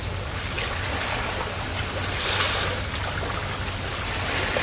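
Small waves washing, a steady hiss that swells about two and a half seconds in and again near the end, over a steady low hum.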